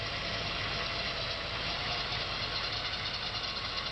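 An engine running steadily, with a fast, even clatter over a low rumble.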